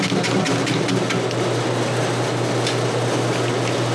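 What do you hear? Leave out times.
Taro slicing machine cutting whole taro and dropping the thick slices into a mesh basket.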